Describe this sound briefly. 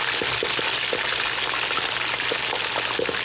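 Slabs of pork deep-frying in hot oil in a wok: a loud, dense sizzle with scattered pops of spattering oil.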